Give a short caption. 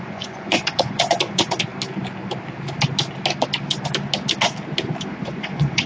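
Typing on a computer keyboard.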